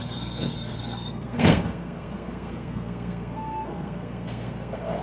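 Inside a city transit bus: the steady low hum of the bus, with a single loud thump about one and a half seconds in, a short beep a little later, and a hiss near the end.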